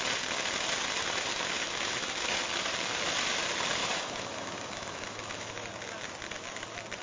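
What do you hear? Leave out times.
Ground fireworks going off without a break.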